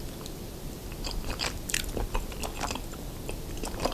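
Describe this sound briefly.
A person chewing a mouthful of chili cheese rice casserole, with many short, irregular wet mouth clicks.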